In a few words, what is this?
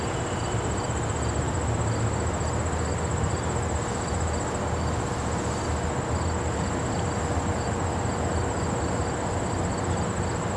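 insects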